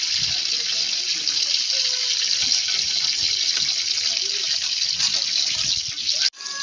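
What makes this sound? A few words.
frying meat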